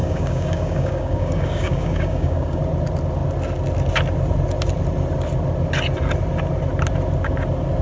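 Steady low hum of a car running inside the cabin, with scattered faint clicks and scrapes of a fork working a takeout plate.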